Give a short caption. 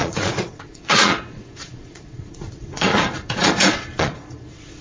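Metal tongs clacking and scraping on a griddle plate on top of a wood stove as a paper towel is wiped over it: an irregular run of sharp metal-on-metal clicks and clacks.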